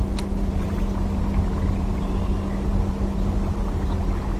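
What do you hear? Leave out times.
Steady low hum of a bass boat's bow-mounted electric trolling motor under a low rumble.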